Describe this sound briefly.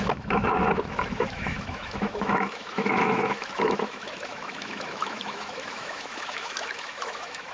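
Water of a shallow river splashing and running.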